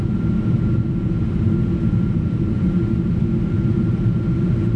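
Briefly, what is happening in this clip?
Cabin noise of a Boeing 777-200ER in flight shortly after takeoff, heard from a window seat: its Rolls-Royce Trent engines and the airflow make a loud, even, deep rumble with a thin, steady high tone above it.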